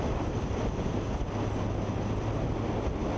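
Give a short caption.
Onboard motorcycle ride at road speed: a steady rush of wind and road noise over the engine's hum, with the engine note rising a few times as the bike pulls harder.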